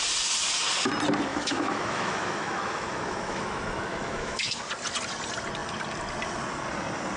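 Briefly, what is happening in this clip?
Oxy-acetylene cutting torch hissing steadily.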